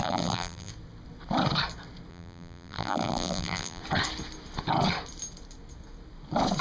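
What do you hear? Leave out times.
A Boston terrier playing tug-of-war with a rope toy, making short, irregular dog sounds in bursts of varying loudness, with a few brief pauses.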